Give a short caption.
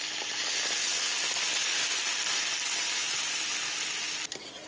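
Cabbage wedges frying in oil in a nonstick frying pan.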